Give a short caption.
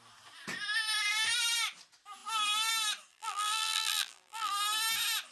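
Newborn baby crying.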